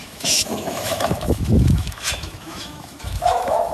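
Dairy sheep milling in a metal pen, with scattered knocks and shuffling, and a sheep bleating with a wavering call in the last half-second or so.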